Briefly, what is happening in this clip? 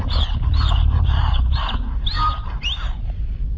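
Coyotes fighting over food.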